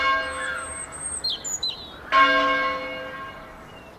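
A single church bell tolling, struck twice about two seconds apart, each stroke ringing out and slowly fading. Birds chirp briefly between the strokes.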